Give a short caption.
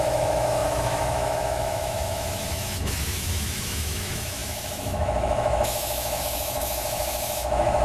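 Gravity-feed compressed-air spray gun hissing steadily as paint is sprayed onto a car, over a steady humming tone.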